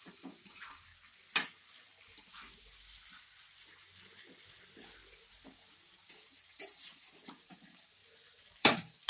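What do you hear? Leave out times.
Spiced jackfruit and potatoes sizzling in oil in a metal kadai.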